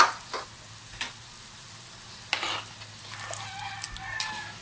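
Metal spatula stirring boiling broth with vegetables in a wok: a few sharp clinks and scrapes against the pan, most in the first second and one more about two and a half seconds in.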